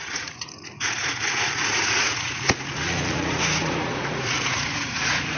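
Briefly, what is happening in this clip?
Plastic sack and clear plastic wrapping rustling and crinkling as a taped plastic bag is cut open with scissors and pulled off packed clothes.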